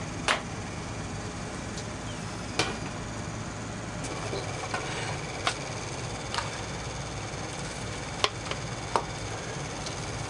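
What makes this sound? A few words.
kitchen utensils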